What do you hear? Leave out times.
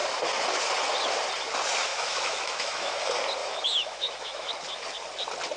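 Wet mud and water splashing and slapping as African elephants and their calves wallow and roll in a muddy waterhole.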